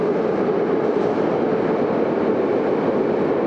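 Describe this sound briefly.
Moscow Metro train of 81-717/714 cars pulling out of the station: the traction motors whine in a pitch that rises steadily as the train gathers speed, over the rumble and clatter of the wheels.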